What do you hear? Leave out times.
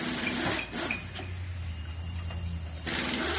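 Pneumatic tire-changing machine mounting a large low-profile tire onto a wheel: loud bursts of compressed-air hiss from its air valves.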